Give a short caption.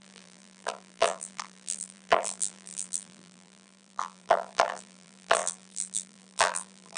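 Wooden spatula mashing boiled potatoes in a nonstick pot: repeated knocks and scrapes against the pot.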